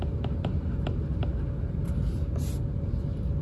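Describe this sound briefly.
1st-generation Apple Pencil nib tapping and sliding on the glass screen of an iPad while writing: a quick, irregular series of light taps. Under it runs a steady low hum.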